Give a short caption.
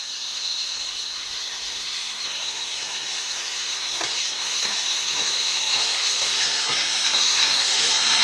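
BR Standard Class 4MT 2-6-4 tank locomotive passing close by with loud steam hissing, and a few sharp clicks from its wheels on the rails. The hiss builds as the engine approaches, is loudest as it goes past and eases as it moves away.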